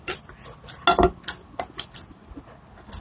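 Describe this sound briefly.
Close-up mouth sounds of a person chewing and biting bone-in steak eaten by hand: many short, irregular clicks.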